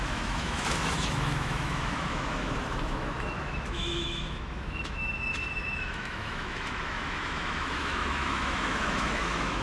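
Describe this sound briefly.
Street traffic: cars passing one after another on the road, each swelling and fading over a low steady rumble.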